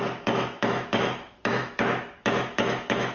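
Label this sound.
angle grinder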